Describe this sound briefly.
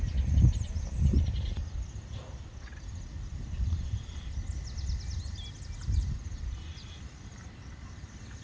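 Outdoor ambience: an uneven low rumble on the microphone for most of the first two-thirds.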